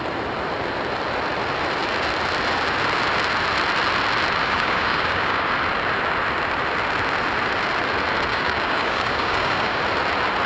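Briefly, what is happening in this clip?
RS-25 liquid-hydrogen/liquid-oxygen rocket engine firing steadily in a hot-fire test.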